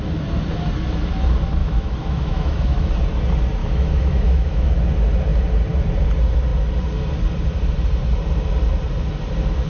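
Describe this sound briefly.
Steady rush of airflow inside the cockpit of a two-seat glider in flight, with a deep rumble.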